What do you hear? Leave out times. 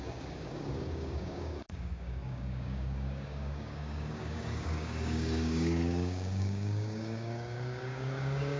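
Vintage car engines passing close by and accelerating, first one car.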